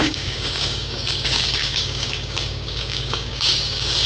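Clear cellophane gift bag crinkling and rustling as hands gather it and tape it down around the bow, with one sharper crackle near the end.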